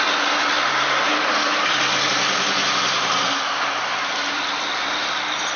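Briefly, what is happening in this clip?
A motor vehicle going past.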